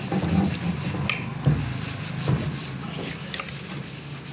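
A large knife sawing through a barracuda's scaly skin and flesh, scraping unevenly, with several short sharp knocks as the blade strikes bone or the tiled floor beneath.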